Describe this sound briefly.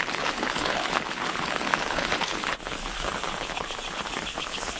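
Steady rain falling.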